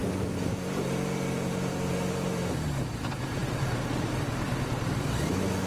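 1983 Suzuki GS1100GK's air-cooled inline-four engine running at road speed, with wind rushing over the microphone. The engine note falls about two and a half seconds in as the throttle eases and climbs again near the end.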